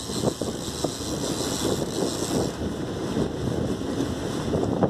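Wind rushing over the microphone on an open boat at sea, with a few light knocks.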